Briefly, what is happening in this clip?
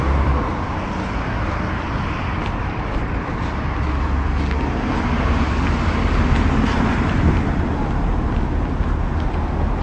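Street traffic.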